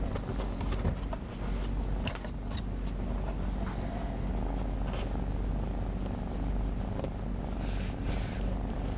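Domestic cat purring steadily as it is cuddled, with a few light clicks and a short soft rustle of handling about seven and a half seconds in.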